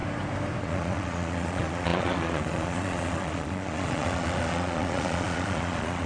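Steady diesel hum of idling heavy construction equipment, with road traffic behind it. About one and a half seconds in comes a short gravelly scrape as a shovel digs into aggregate.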